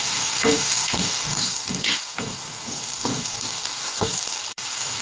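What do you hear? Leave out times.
Chopped onion, garlic, curry leaves and ground spices sizzling in hot oil as a spoon stirs them, with scattered scrapes and clicks of the spoon against the pot. Freshly added turmeric and chilli powder are being fried into the spice base.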